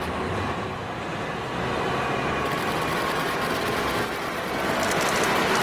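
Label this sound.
truck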